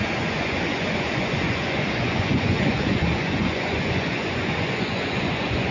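Floodwater rushing over a weir: a steady, even roar of water.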